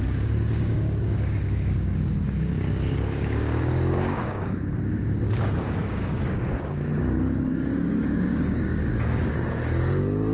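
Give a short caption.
Aprilia SXV supermoto's V-twin engine with a titanium Akrapovic exhaust, running at full racing revs: its pitch climbs again and again under hard acceleration and falls away through gear changes and braking into corners.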